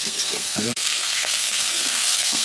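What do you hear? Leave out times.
Oil sizzling in an aluminium kadai as bay leaves, sliced onions and green chillies fry, with a metal spatula scraping and clicking against the pan as they are stirred.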